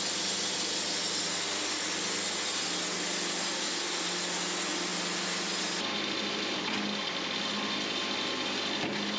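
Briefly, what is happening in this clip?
A motor-driven machine running steadily with a constant hum.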